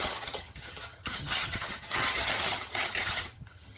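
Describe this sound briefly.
Plastic bag of stick-mix bait crinkling and rustling as it is handled and opened.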